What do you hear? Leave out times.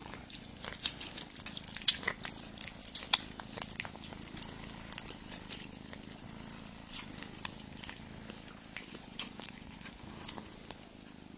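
Don Sphynx cat purring steadily, a low continuous rumble.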